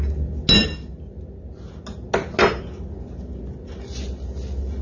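Kitchen clinks and knocks while a breadcrumbs canister is handled over a mixing bowl. There is one sharp, ringing clink a little under a second in, then two duller knocks close together about two and a half seconds in.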